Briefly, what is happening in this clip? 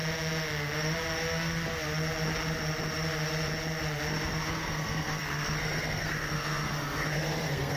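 Blade 350 QX quadcopter's four brushless motors and propellers humming, heard from a camera mounted on the airframe, the pitch wobbling as the quad hovers and settles onto the ground.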